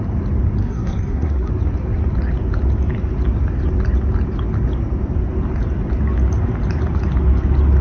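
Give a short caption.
Maine Coon cat lapping water from a plastic tub: a quick, continuous run of small wet tongue clicks.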